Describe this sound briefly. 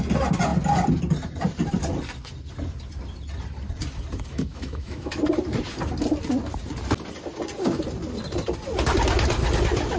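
Homing pigeons cooing in a loft, low repeated coos throughout.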